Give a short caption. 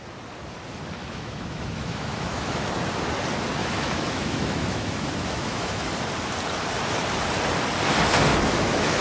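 Sea waves.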